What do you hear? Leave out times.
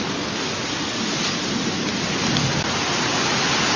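Steady, even outdoor hiss with low rustling of grass and leaves, as someone walks through tall vegetation.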